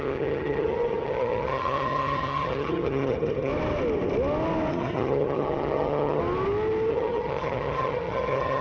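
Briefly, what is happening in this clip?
600cc micro sprint car's motorcycle engine at racing speed, heard onboard: its pitch climbs steadily along each straight.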